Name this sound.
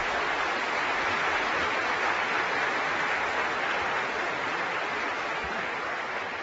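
hiss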